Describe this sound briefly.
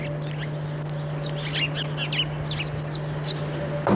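Small birds chirping on and off over a steady low hum.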